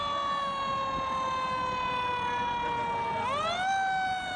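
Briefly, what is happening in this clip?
Fire truck siren sounding repeatedly. Each time it swoops up quickly.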